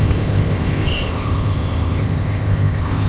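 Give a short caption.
Motorcycle and car engines running in a queue of road traffic, idling and pulling away, with a steady low rumble throughout.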